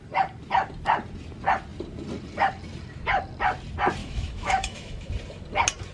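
A dog giving a string of short, high yelps, about ten of them at roughly two a second.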